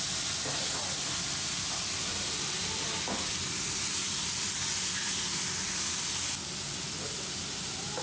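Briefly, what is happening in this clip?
Gourd vine shoots stir-frying with garlic in a hot pan: a loud, steady sizzle with a few faint knocks of the utensil.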